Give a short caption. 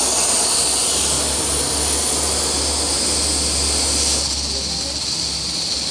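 Steam hissing steadily from the pressure valve of an Afghan kazan, a cast-aluminium pressure cooker, cooking under pressure, over a low hum.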